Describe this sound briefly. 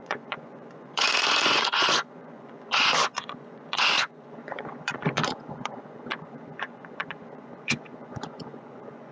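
Hands handling laptop parts: a copper heatsink and fan assembly being fitted onto a Dell laptop motherboard. There are a few sharp clicks.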